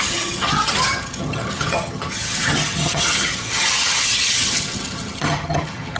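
Injera batter of teff flour hissing and sizzling as it is poured into a hot skillet, with small clicks. About five and a half seconds in, a glass lid is set on the pan with a sharp clink, followed by a few lighter taps.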